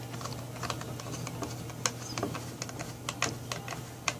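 Hand Phillips screwdriver driving a small screw into a plastic mount, giving faint, irregular light clicks.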